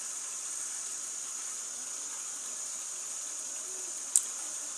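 Tripe and tomato stew simmering in a covered pan, a steady hiss with one short click about four seconds in.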